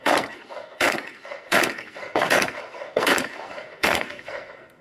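Handgun fired in a steady string of six shots, about three-quarters of a second apart, with a seventh shot right at the end, each shot cracking sharply and trailing a short echo.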